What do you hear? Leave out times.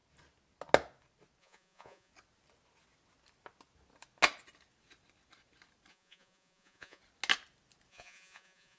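Zune case being pried open with a plastic pry tool.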